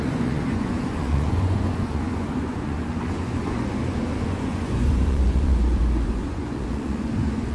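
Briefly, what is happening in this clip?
City street traffic: cars driving through an intersection.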